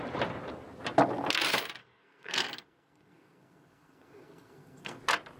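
Steel tie-down chains rattling and clinking against a steel diamond-plate trailer deck for about two seconds, one more clank about two and a half seconds in, then two faint clinks near the end.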